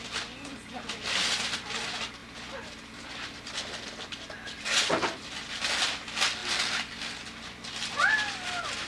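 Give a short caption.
Wrapping paper rustling and tearing in repeated irregular bursts as Christmas presents are unwrapped, with a few short high voice-like calls in between.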